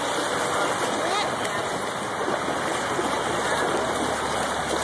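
Steady rush of water flowing through a shallow splash pool.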